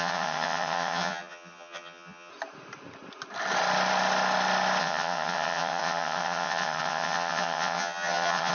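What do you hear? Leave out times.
Usha Stitch Magic electric sewing machine stitching a dense decorative embroidery stitch (stitch width 5, stitch length near zero), a steady mechanical whir.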